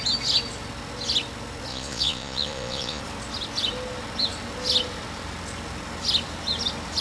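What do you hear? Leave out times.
Small birds chirping repeatedly with short high chirps, with a few brief whistled phrases mixed in, over a steady low background hum.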